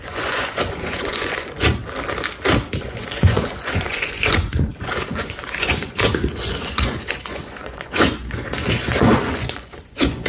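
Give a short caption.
Hands squishing, stretching and folding a glossy slime mixed with clay and glitter, giving irregular sticky clicks and pops.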